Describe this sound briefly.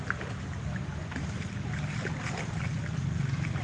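Light splashing and sloshing at a pond's surface, where a hooked pacu (ikan bawal) is thrashing, over a steady low hum, with scattered sharp clicks.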